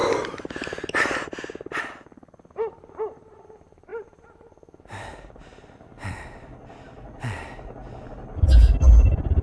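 Soft breaths and sighs from a man, with a few short pitched vocal blips, then a low rumble with heavy thuds near the end.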